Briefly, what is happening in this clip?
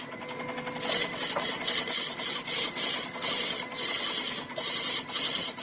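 Wood being worked with an abrasive tool.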